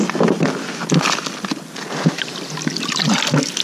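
Water splashing and trickling, with irregular small clicks and knocks.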